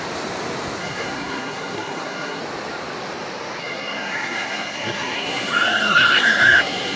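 Sea surf breaking and washing up a sandy beach, a steady rushing wash. About five and a half seconds in, a short high-pitched wavering cry rises over it.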